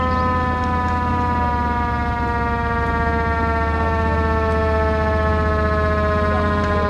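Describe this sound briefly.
Siren of a 1999 International 4800/Pierce Hawk wildland fire engine responding to a call.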